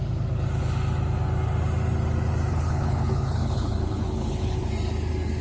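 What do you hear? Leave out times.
BNSF diesel locomotive at the rear of a grain train passing close, its engine running with a steady low drone over the rumble and clatter of wheels on rail as the last hopper cars and the locomotive roll by.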